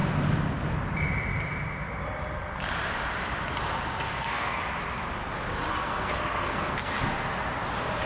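Ice hockey arena ambience: a steady wash of noise with scattered sharp clicks, and one thin steady tone lasting about a second and a half, starting about a second in.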